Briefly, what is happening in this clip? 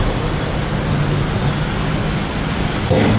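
Steady rushing noise of floodwater running across a road, under a low hum of vehicle engines.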